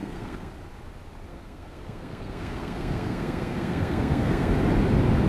Beibin Park, Hualien City - Sound of the waves
Sound of the waves
Binaural recordings
Zoom H4n+ Soundman OKM II + Rode NT4
Hualien County, Hualian City, 花蓮北濱外環道